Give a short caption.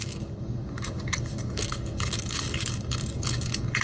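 Small clicks and scraping of a precision screwdriver turning screws out of a plastic shock-stick casing.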